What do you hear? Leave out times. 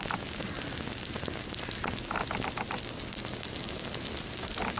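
Flames burning on a toy model car: a steady faint crackle with scattered small pops and ticks.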